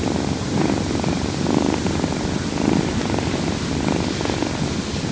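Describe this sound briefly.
A domestic cat purring faintly and steadily up close while being stroked, a continuous fast-pulsing rumble.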